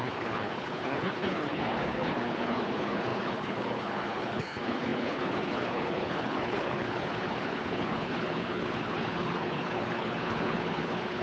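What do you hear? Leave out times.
CB radio on receive.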